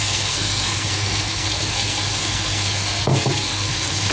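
Masala frying in a kadhai, sizzling steadily as thick ground spinach puree is poured in from a steel bowl, with one sharp knock a little past three seconds in.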